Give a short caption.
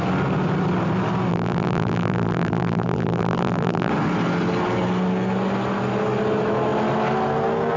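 Engines of several pre-1966 classic GT race cars passing at racing speed, their notes rising in pitch as they accelerate out of a corner, one after another.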